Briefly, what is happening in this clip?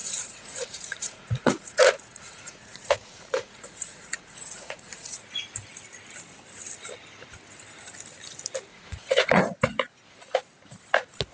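Metal potato masher working through boiled potatoes in a bowl: irregular soft taps, squishes and knocks of the masher against the potatoes and the bowl.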